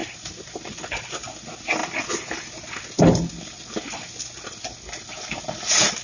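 Burger patties sizzling and crackling on a gas grill's grate, with a metal spatula working them: one sharp clack a little over three seconds in, and a scrape and knock near the end as a patty is flipped.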